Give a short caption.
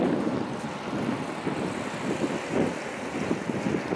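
Wind buffeting the microphone in gusts.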